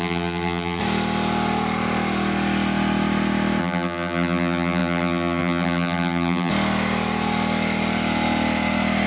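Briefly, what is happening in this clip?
Small engine of a portable generator running steadily.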